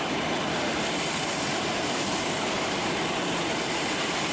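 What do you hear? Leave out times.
Boeing 747-400's four jet engines running steadily at taxi power as the airliner rolls along the taxiway.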